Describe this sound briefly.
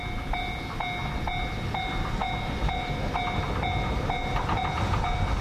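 A level-crossing warning bell rings in an even, pulsing tone.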